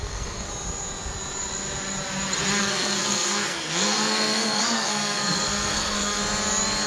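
DJI Mavic Pro quadcopter's propellers buzzing as it flies close by. It grows louder about two and a half seconds in, then its pitch dips and rises again as the motors change speed.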